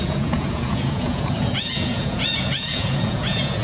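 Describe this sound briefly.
Baby monkey crying.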